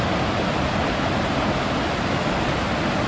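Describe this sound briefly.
Rushing water of a forest mountain waterfall and stream cascading over rocks, a steady rush.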